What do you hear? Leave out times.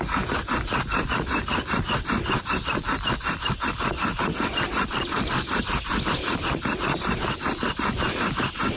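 Bow drill at work: a wooden spindle, turned by a bow strung with wild dogbane cordage, grinding in the socket of a wooden hearth board to make fire by friction. Steady, fast back-and-forth rubbing strokes.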